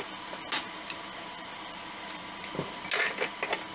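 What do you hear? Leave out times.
Plastic model-kit parts being handled and fitted together on a board.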